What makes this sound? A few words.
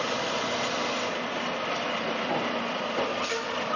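reversing alarm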